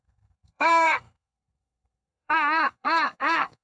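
A man giving a loud, crow-like cawing call, once about a second in and then three times in quick succession near the end: an unusual call used to drive hens into their coop.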